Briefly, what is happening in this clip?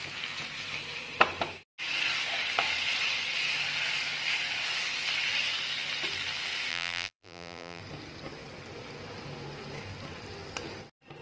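Onion masala and prawns sizzling in oil in a kadai, stirred with a wooden spatula that knocks against the pan several times.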